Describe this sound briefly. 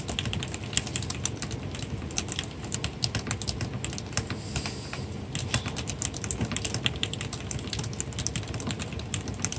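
Typing on an aluminium-cased mechanical keyboard fitted with lubricated Cherry MX RGB Black linear switches and tuned stabilizers: a dense, continuous run of keystrokes.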